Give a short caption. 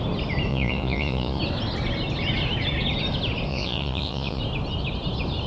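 Outdoor nature ambience: many birds chirping continuously over a steady low rumble.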